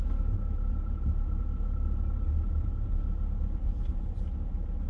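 Low, steady rumble of a Honda Element's four-cylinder engine and drivetrain heard from inside the cabin while driving slowly and turning, with a faint steady high tone over it.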